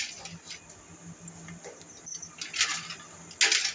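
Steel slotted spoon scraping and clinking against a kadhai while stirring coconut pieces in hot sugar syrup. There are a few short scrapes, the loudest near the end, over a faint low hum.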